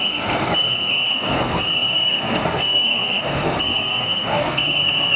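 A ghe ngo longboat crew of dozens paddling in unison, the paddles striking and churning the water about once a second. A shrill steady signal tone paces them and breaks off briefly at each stroke.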